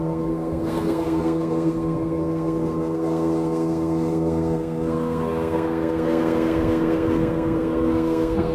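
Boat's outboard motor running steadily at cruising speed, with the rush of water and wake along the hull building from about five seconds in as the boat turns.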